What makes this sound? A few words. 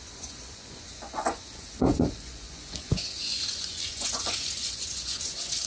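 salt sprinkling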